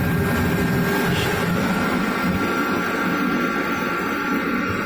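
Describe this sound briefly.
Mr. Heater 75,000 BTU forced-air kerosene heater running just after ignition.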